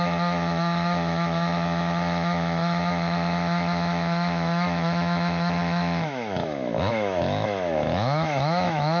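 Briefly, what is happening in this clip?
Petrol chainsaw cutting into the base of a large rain tree trunk.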